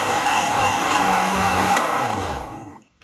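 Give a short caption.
Electric blender with a glass jar running, blending a liquid melon milkshake.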